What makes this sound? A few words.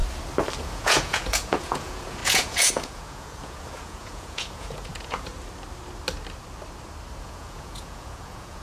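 gunshot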